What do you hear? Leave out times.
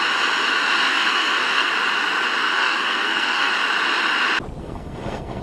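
Small gas canister camping stove burning under a metal mug: a sharp click.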